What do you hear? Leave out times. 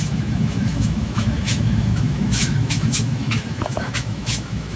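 Handling noise of a handheld camera being carried and swung around.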